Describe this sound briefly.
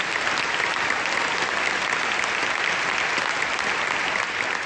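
Audience applauding.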